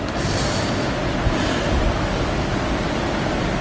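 Steady rushing noise with a low rumble underneath, level throughout with no distinct events.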